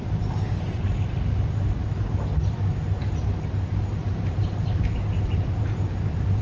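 Steady low rumble of road traffic on the concrete bridge deck overhead, heard from underneath, with a few faint scattered ticks.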